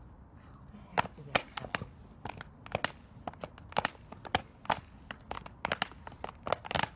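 Thin plastic water bottle squeezed and released again and again, its walls crackling and crinkling with each squeeze as it pumps cigarette smoke through a homemade smoking-lung model. The crackles are irregular and start about a second in.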